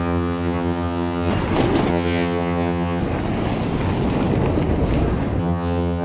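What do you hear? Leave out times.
Mini Cooper S Convertible's turbocharged four-cylinder engine running at low revs as the car reverses slowly down a car carrier's steel loading ramps, heard as a steady low rumble with a few faint clicks.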